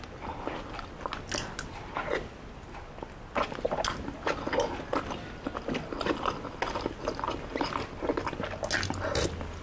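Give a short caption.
Close-miked eating of balut topped with chopped chili.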